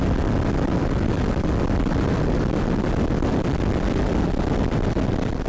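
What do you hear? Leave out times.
Steady loud wind and road noise on the camera's microphone from a KTM Duke 200 motorcycle riding at highway speed, with the bike's single-cylinder engine running underneath.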